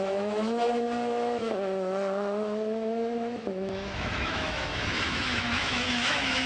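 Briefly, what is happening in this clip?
Small hatchback rally cars, among them a Peugeot 106 and a Renault Clio, passing one after another on a tarmac stage. Their engines rev hard, the pitch climbing through each gear and dropping at shifts and under braking.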